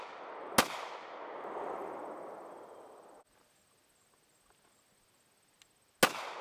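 Glock 43 9mm pistol firing: two shots about a second apart, then after a quiet gap another shot near the end, each followed by a long echo that dies away over a couple of seconds.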